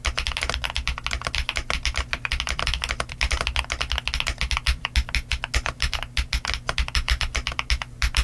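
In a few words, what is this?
mechanical keyboard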